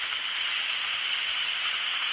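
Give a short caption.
Model freight train rolling past on the layout track.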